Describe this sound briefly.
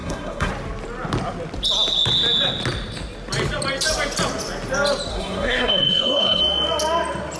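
Basketball game on a hardwood gym floor: a ball bouncing, sneakers squeaking, and players calling out, all echoing in a large hall.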